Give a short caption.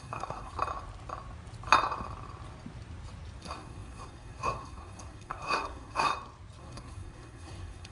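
German Shepherd licking and gnawing at a partially frozen raw steak on a ceramic plate: scattered wet mouth sounds and light clinks against the plate.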